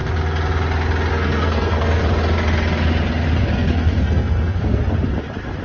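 Small construction-plant engine idling steadily with a strong low hum, dropping away shortly before the end.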